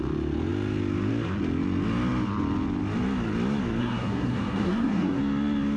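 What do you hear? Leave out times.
Dirt bike engine heard up close from an onboard camera, its revs rising and falling over and over under the rider's throttle across sand and up a steep hill climb.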